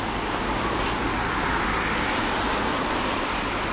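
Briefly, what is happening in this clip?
Wet city street in the rain: a steady hiss and low hum.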